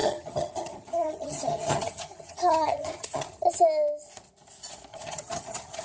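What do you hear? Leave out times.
Clinks, knocks and rustling of things being handled in a kitchen.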